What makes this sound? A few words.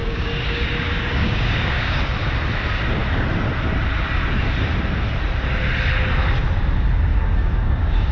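jet engine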